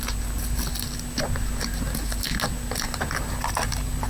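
Wrapping and seals being torn and peeled off a pad of 8x8 craft paper by hand: irregular crinkling and crackling, sharpest about two and a half seconds in and again near the end.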